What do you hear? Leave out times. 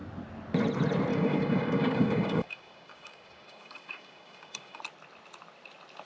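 Coffee poured from a stainless steel percolator pot into a stainless steel tumbler.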